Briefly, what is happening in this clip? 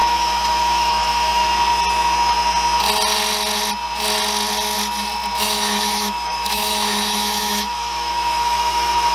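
Wood lathe motor running with a steady hum.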